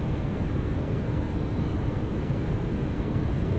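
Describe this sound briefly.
Steady cabin noise of an RTS transit bus under way: a low engine drone mixed with road noise, heard from inside the empty bus.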